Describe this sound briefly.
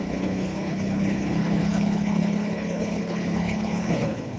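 Big cruiser motorcycle with a modified exhaust running loudly at a steady, raised engine speed for a stationary exhaust-noise test.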